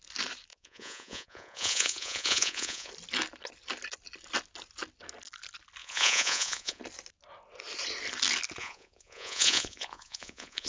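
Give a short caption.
Close-miked eating of fried chicken and a crispy chicken burger: loud, irregular crunches as the breaded crust cracks with each bite, with chewing in between.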